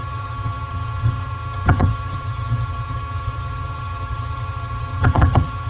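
Steady electrical mains hum from the narration recording, with scattered low bumps and a few short sharp clicks, a quick cluster of them near the end.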